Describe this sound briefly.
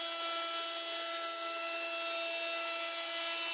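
The high-speed spindles of a small four-spindle CNC mill.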